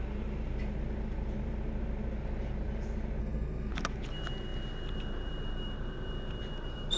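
Mercedes-Benz Citaro city bus engine idling at a standstill with a steady low rumble. About halfway in there is a click, then a steady high-pitched tone for about three seconds that ends with a brief sharp sound near the end.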